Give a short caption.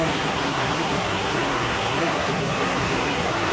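Steady rush of running water, even and unbroken, with no distinct splashes or calls standing out.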